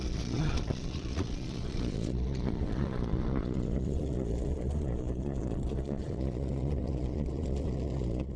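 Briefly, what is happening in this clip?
Wind buffeting the microphone together with the rumble of a drift trike's wheels rolling along a concrete sidewalk, a loud steady noise.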